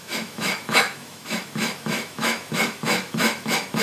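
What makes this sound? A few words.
leather rubbing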